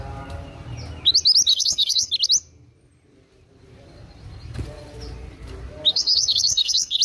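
Minivet (burung mantenan) singing: two bursts of quick, rising high notes, each about a second and a half long and a few seconds apart.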